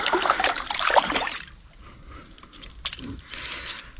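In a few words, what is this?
water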